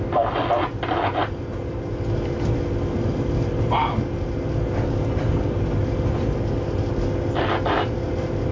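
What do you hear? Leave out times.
Cab noise of a Eurosprinter class 120 electric locomotive rolling on the line: a steady low rumble with a steady electric hum from the traction equipment.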